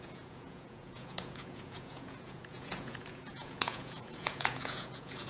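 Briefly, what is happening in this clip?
Folded origami paper modules rustling and crinkling in the hands as they are slotted together and creased into a mandala: an irregular scatter of short, crisp paper rustles and clicks.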